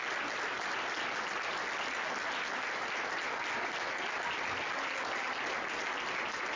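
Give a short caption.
Audience applauding: many people clapping in a long, steady ovation.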